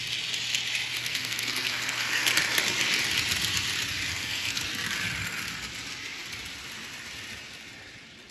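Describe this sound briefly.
HO scale Thomas & Friends Edward model locomotive running on sectional track.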